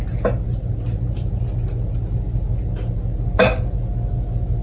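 Fingers picking at a sandwich on a ceramic plate: faint small clicks, and one sharp clink against the plate about three and a half seconds in that rings briefly. A steady low hum runs underneath.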